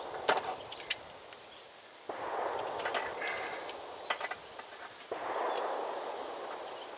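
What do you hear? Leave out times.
Hand tools working a rusted brake line fitting loose.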